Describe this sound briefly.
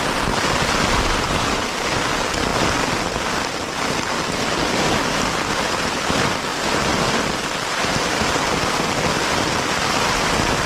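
Steady, heavy rain falling during a thunderstorm.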